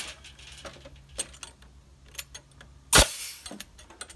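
Nail gun firing once about three seconds in, a single sharp bang with a short tail, driving a nail into an angled wooden reinforcement block in the deck framing. Lighter clicks and knocks of the wood being handled come before it.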